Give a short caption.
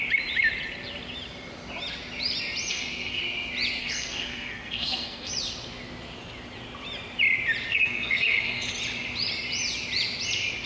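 Small birds chirping.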